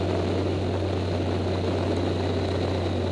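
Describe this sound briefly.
Acroduster SA750 biplane's piston engine and propeller running steadily, heard from on board, with a broad rush of airflow.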